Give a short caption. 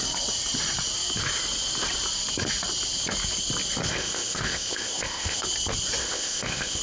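Steady high-pitched drone of tropical forest insects, with irregular footsteps crunching on leaf litter and twigs.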